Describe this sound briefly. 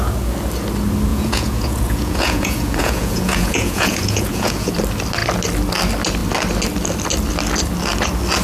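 Close-miked chewing of a sushi roll coated in red fish roe, with many small wet clicks and crackles throughout.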